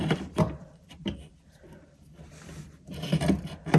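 Pliers turning the new dishwasher heating element's locking nut about half a turn beneath the tub: scattered small clicks and scraping rustles, with a sharper knock near the end.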